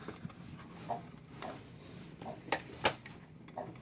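Clicks and light knocks of a Sun 611 drive enclosure's beige case being handled and its cover worked loose, with two sharp clicks close together about three seconds in.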